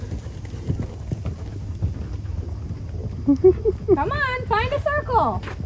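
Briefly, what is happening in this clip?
Horses' hooves on a sand riding arena at a canter.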